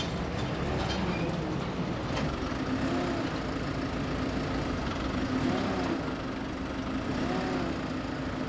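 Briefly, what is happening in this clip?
JCB telehandler's diesel engine running, its note rising and falling several times as the operator works the boom and bale grapple under load.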